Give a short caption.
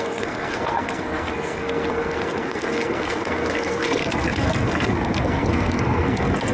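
River water splashing and lapping close by as a dog wades in the shallows at the rocky edge.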